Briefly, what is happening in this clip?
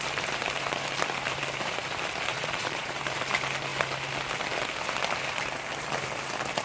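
Heavy rain falling on a fabric canopy and a wet van roof: a steady hiss full of small drop ticks.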